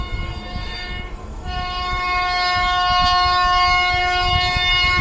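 Horn of an approaching WAP-7 electric locomotive sounding long blasts: one blast breaks off about a second in, and after a short gap a second, louder blast is held steadily.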